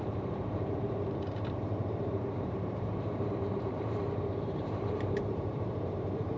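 Semi truck's diesel engine running steadily, heard from inside the cab as the truck rolls slowly, with a few faint clicks.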